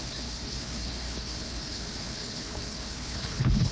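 Steady faint hiss, with one short, loud low thump near the end.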